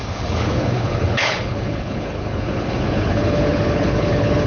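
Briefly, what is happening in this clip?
Scania P380 truck's diesel engine running steadily while its hydraulic pump whines, working the hooklift arm.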